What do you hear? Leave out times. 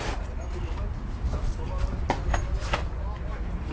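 Ballfield ambience: distant voices over a steady low rumble.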